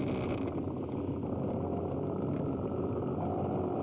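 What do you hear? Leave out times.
Motorcycle engines running and revving on the soundtrack, several machines together.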